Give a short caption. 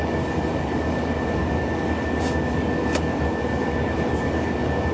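Steady cabin noise of an Airbus A319 climbing after takeoff: jet engine drone and rushing airflow with a few steady whining tones, unchanging in level.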